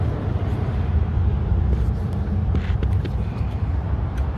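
Steady low rumble of background noise, with a few light metallic clicks about three seconds in as a screw-type brake caliper piston compressor tool is set against the caliper.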